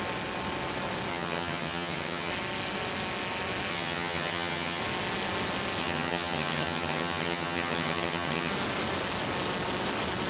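Drone's electric motors and propellers running steadily in flight: a loud, dense whirring hum made of many steady tones, a little louder from about five and a half seconds in.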